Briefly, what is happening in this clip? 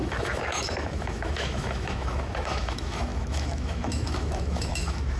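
Mizuno Samurai youth catcher's shin guard being handled and flexed: scattered light clicks, taps and rustles of the plastic shell and straps, over a low steady hum.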